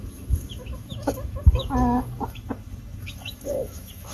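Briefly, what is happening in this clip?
Newly hatched chicks peeping over and over in quick high notes while a mother hen clucks low among them.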